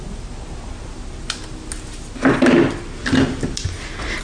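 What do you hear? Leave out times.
Scissors cutting paper.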